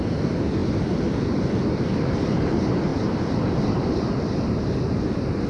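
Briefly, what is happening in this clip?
Steady wind blowing across the microphone, with surf breaking on the shore behind it.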